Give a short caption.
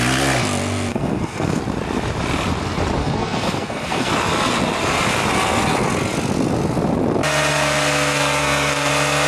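Dirt bike engine revved hard during a burnout, its rear tyre spinning and smoking on the ground.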